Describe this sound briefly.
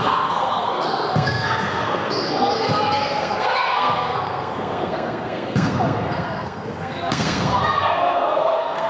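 Indoor volleyball play in an echoing sports hall: players and spectators calling and chattering throughout, with sharp knocks of the ball being hit.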